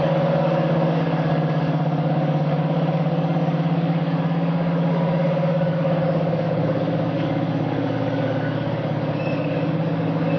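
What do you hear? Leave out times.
British Rail Class 55 Deltic diesel locomotive, with its two Napier Deltic two-stroke engines, running steadily as it moves slowly along with its coaches.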